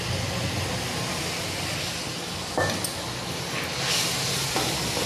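Wet spice paste sizzling in a kadai as it is stirred with a wooden spatula, a steady hiss that grows a little stronger near the end, with one sharp knock of the spatula against the pan about halfway through.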